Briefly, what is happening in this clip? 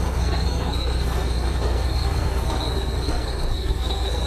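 Crawler bulldozer's diesel engine running steadily under load, with a continuous high squeal and clatter from its steel tracks.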